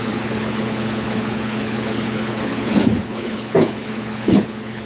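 Wooden 2x4 bed frame being knocked into place on the carpeted floor: three dull knocks in the second half, over a steady hum.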